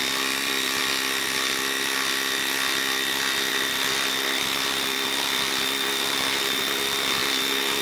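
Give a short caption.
DeWalt DCF887 brushless impact driver hammering steadily at an even pitch as it drives a 6-inch lag screw into a log. The long lag makes the tool work harder than a short one.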